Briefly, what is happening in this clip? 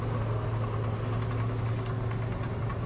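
Heavy-equipment diesel engine running steadily at a low idle: a deep, constant hum with a few fainter tones above it that shift slightly in pitch now and then.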